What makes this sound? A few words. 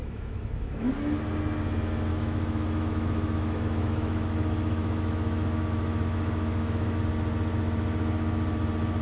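tow truck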